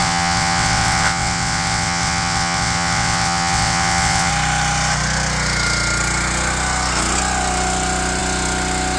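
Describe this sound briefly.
Lumber Jack log splitter's small gasoline engine running steadily at working speed.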